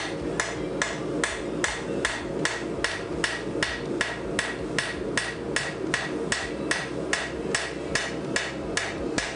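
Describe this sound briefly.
Hand hammer striking red-hot 1¼-inch rebar on an anvil, forging out a chopper blade.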